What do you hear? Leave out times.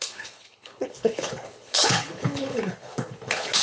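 A woman's short, high-pitched spoken cues and praise to a dog, with scattered brief knocks and clatters as the dog works the lid of a metal mailbox.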